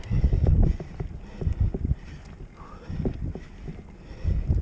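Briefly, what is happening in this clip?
Oggi Cattura Pro mountain bike ridden over a rough dirt singletrack: irregular rattling and knocks from the frame, chain and tyres over the ground.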